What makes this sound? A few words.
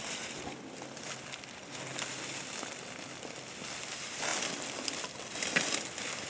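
rustling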